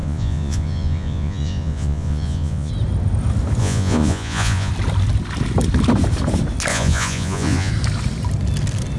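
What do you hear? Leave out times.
Wind buffeting the microphone, a steady low rumble.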